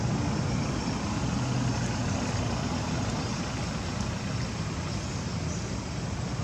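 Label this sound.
traffic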